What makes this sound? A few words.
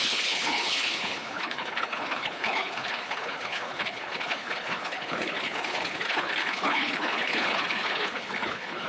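steam locomotive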